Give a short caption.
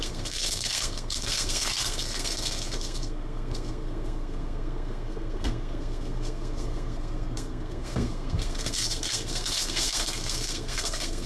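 Basketball trading cards being slid and flipped through by hand: two spells of swishing and rustling, a few light ticks between them, over a steady low hum.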